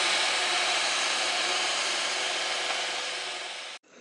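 Cat compact track loader's diesel engine running steadily as the machine drives away over a dirt pad, fading over the last second.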